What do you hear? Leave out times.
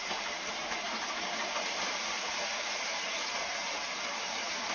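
Large sawmill band saw running, its blade cutting a log lengthwise with a steady high hiss.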